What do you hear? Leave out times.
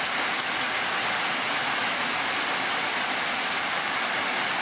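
Heavy tropical downpour, rain pouring steadily onto leaves and a puddled dirt yard: a dense, unbroken hiss.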